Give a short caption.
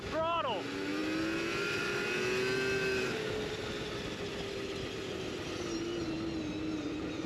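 Yamaha SRX 700 snowmobile's three-cylinder two-stroke engine running under throttle as the sled drives.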